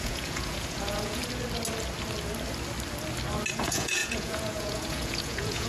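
Battered foods deep-frying in a large wok of hot oil, a steady sizzle. A dull knock comes right at the start, and a quick cluster of sharp metal clacks about three and a half seconds in, from long metal tongs.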